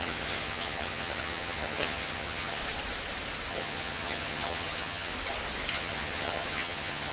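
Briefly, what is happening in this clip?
Steady rainfall: a constant hiss with many separate drop hits ticking sharply through it and a low rumble underneath.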